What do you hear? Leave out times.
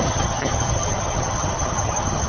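Steady high-pitched chorus of crickets.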